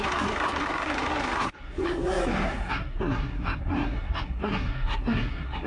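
Steam-train sound for a toy locomotive. It starts abruptly about two seconds in, replacing a steady mechanical din, and opens with a brief low whistle-like tone followed by chuffing strokes about two to three a second.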